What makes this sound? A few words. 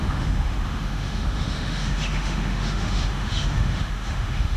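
bird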